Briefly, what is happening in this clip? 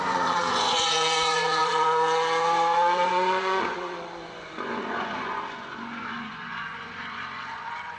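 Mercedes-AMG W14 Formula 1 car's turbocharged V6 hybrid engine running at speed. It grows loud as the car approaches and passes.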